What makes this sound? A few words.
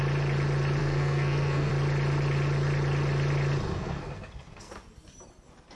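tractor engine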